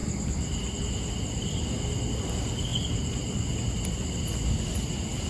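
Night insects, crickets, trilling steadily at several high pitches together, over a low, rough background noise.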